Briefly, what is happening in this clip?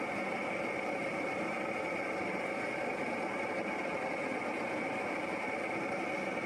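Gas torch burner running steadily with its flame under a steel pan of liquid.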